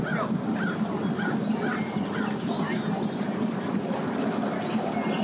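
Yamaha 212X twin-engine jet boat moving off slowly at low revs, with a steady low engine hum. Over the first half, a bird gives a series of short honking calls, about two a second.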